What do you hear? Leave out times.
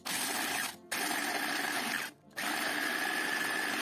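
EZYHOME electric chopper grinding suji rusk pieces into a coarse powder, run in four pulses with brief stops between.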